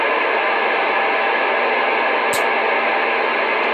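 Steady static hiss from a two-way radio receiver with no one transmitting, its signal meter near zero, with a faint hum under it. A single sharp click comes about two and a half seconds in.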